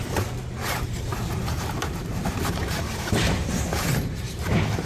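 Cardboard gift box being handled: irregular scrapes and rustles as its end flap is opened and a plastic-wrapped package is slid out, over a steady low hum.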